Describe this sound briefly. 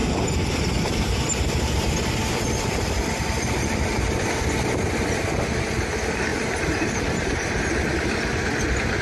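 Diesel dump truck engines running with a steady low rumble.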